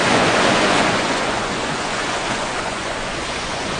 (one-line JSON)
{"title": "Ajaccio, France - Capo Di Feno 03", "date": "2022-07-28 21:00:00", "description": "Beach Sound\nCaptation : ZOOM H6", "latitude": "41.93", "longitude": "8.62", "timezone": "Europe/Paris"}